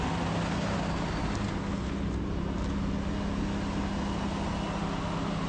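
Ford F-150 pickup truck driving slowly across a dirt yard: a steady low engine hum under an even rushing noise.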